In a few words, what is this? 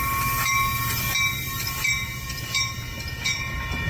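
train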